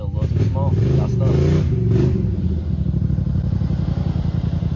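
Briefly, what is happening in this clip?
Can-Am Maverick Sport side-by-side's engine revving up and down in repeated surges while driving through mud.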